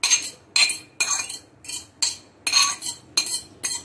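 Metal fork scraping and clinking against a glass bowl in quick repeated strokes, about two a second, as chopped tomato and cucumber are pushed out of it into another glass bowl.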